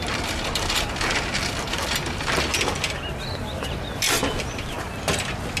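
Bicycle being handled and wheeled, its rear freewheel ratchet ticking rapidly, with one sharp clack about two-thirds of the way through. A few bird chirps come just before the ticking starts.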